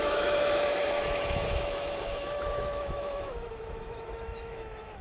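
Traxxas M41 radio-controlled speedboat running fast on a 6S battery: the steady high whine of its brushless electric motor and propeller over a hiss of water. The whine steps down in pitch about three and a half seconds in and fades near the end as the boat moves away.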